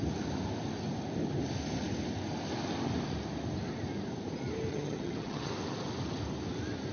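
Steady rushing of the sea: small waves washing onto the beach, with surf breaking on the reef offshore. A brief falling voice call comes about four and a half seconds in.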